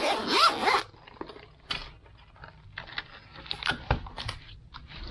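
Zipper on a hard-shell zippered carry case being run open in about a second, followed by quieter rustling and clicks as the opened case and the bagged parts inside it are handled.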